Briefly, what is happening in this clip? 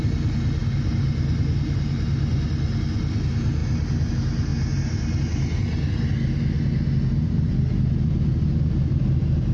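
Chrysler V8 running steadily on its first start-up.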